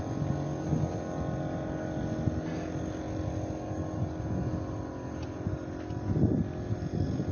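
Jet airliner flying low overhead, a steady engine drone carrying several constant tones and a high whine.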